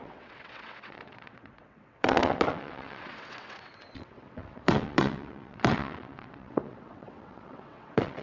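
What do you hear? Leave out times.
Aerial fireworks bursting overhead.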